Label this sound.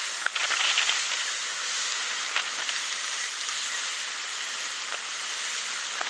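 boat ride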